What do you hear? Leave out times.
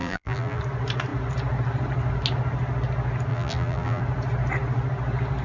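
Newborn puppies suckling at their mother, with faint wet clicks over a steady low hum.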